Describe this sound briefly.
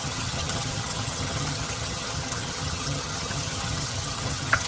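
Battered tea leaves deep-frying in oil in a wok.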